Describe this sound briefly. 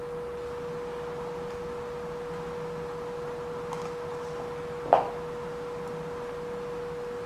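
Light clicks and taps of a circuit board and soldering tools being handled on a tabletop.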